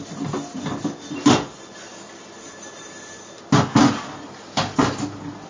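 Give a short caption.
A metal pot being scrubbed by hand in a stainless steel sink: steady rough scouring, with a few sharp knocks of metal on metal.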